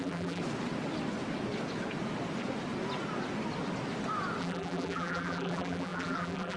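Steady outdoor background noise with a few short chirping bird calls about halfway through.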